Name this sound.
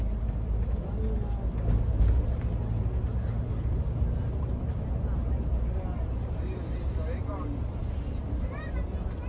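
bus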